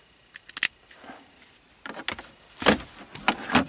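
Light handling noise: a few scattered clicks and knocks as a phone charger cable and plug are handled and plugged into a car's power socket. There are a couple of faint clicks about a second in and a louder cluster of knocks in the last two seconds.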